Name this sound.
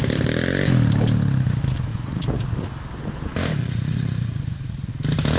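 dirt bike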